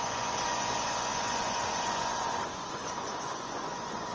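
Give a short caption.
1967 Ski-Doo Olympique's 250 cc single-cylinder two-stroke engine running steadily at trail speed, its pitch drifting slightly up and down.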